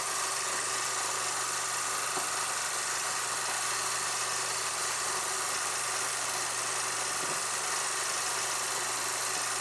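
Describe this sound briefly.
Film projector running: a steady mechanical whir and hum with hiss, unchanged as the film's picture blurs and the screen goes blank.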